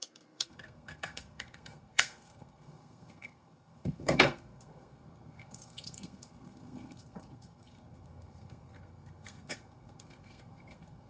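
Worn hand-held can opener clicking against the can's rim, then a loud metallic clatter about four seconds in as it is set down in the sink. After that, liquid from the opened can trickles into the sink.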